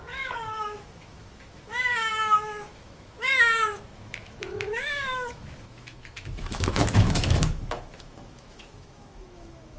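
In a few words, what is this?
cat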